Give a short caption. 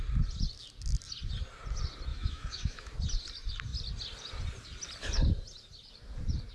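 Small birds chirping and calling, with a few quick falling whistles, over intermittent low rumbles.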